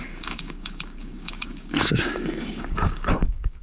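Handling noise from a camping lantern on a foil sleeping mat: scattered sharp clicks through the first couple of seconds, then a few soft bumps with light rustling in the second half, cutting off suddenly just before the end.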